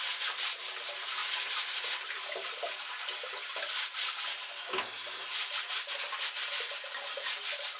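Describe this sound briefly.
Sink spray-hose water pouring onto a metal colander of still-column packing media, with many sharp clinks and rattles of the pieces as they are rinsed and stirred by hand.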